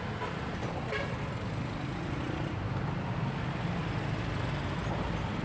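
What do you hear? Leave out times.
Road traffic passing on a highway: cars, vans, a pickup and motorcycle tricycles with engines running and tyres on asphalt. Two louder vehicles go by.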